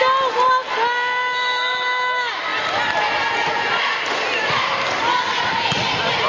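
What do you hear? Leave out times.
Indoor volleyball gym sound: crowd voices, sneakers squeaking on the hardwood court and the ball being struck during play.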